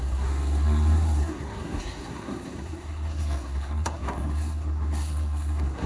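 Engine of an Autocar ACX garbage truck with a Rapid Rail side loader running as the truck creeps along, a steady low drone that swells louder a second or so in and drops back about a second later. A few short sharp clanks or hisses come in the second half.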